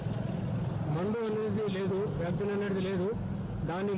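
Speech only: a man talking into a handheld microphone, with short pauses, about a second in and again near the end.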